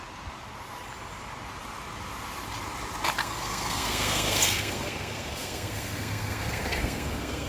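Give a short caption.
Road traffic passing close by.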